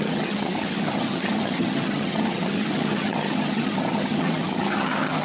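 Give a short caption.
Domestic cat purring steadily and softly, with a few brief rustles now and then.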